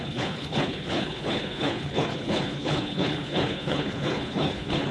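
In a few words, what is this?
steam locomotive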